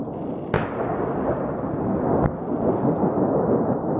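Ammunition detonating in a burning munitions depot: a steady low rush of noise broken by two sharp bangs, about a second in and about halfway through.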